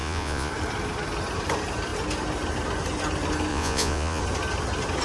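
Heavy diesel truck engine idling, a steady low rumble.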